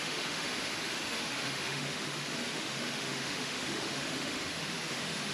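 Steady hiss of loud background noise with a faint low hum and no distinct events.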